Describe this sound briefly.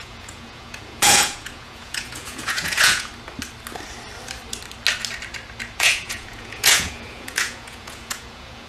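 Spring-powered airsoft pistol (Elite Force HK VP9) firing single shots.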